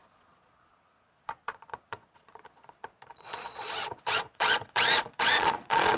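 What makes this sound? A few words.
cordless drill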